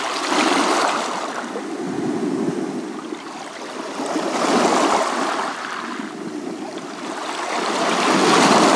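Small waves washing up on the shore, the surf swelling and ebbing three times, about every four seconds.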